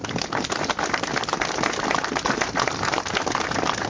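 Crowd applauding, many hands clapping steadily.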